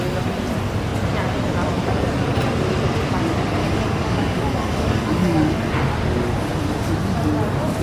Rue Lucien Sampaix, Paris, France - AMB PARIS PLACE QUAI DE VALMY MS SCHOEPS MATRICED
This is a recording of the Quai de Valmy near to the Canal St Martin in Paris. I used Schoeps MS microphones (CMC5 - MK4 - MK8) and a Sound Devices Mixpre6.